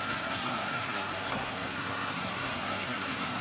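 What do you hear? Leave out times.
Diesel engine of a Liebherr R992 hydraulic excavator running steadily under load as it digs and loads rock, with scattered clatter and knocks of rock.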